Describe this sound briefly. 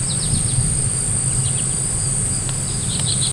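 Open-field ambience: a steady high insect drone over a low rumble.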